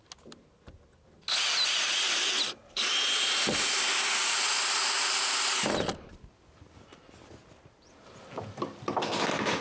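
A power tool running in two bursts, a short one of about a second and then a longer one of about three seconds, each cutting off abruptly. Later come light knocks and a brief clatter.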